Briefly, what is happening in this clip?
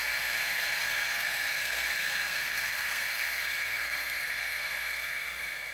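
Option-O Lagom P64 flat-burr grinder with SSP Unimodal burrs grinding espresso beans.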